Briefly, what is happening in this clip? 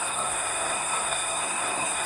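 Miniature steam plant under way: a steady hissing whir from the small fired brass boiler and engine, unchanging throughout.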